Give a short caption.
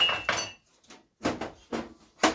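Sheet-metal side panel of a PC tower case being worked loose and slid off: a run of clunks, scrapes and rattles.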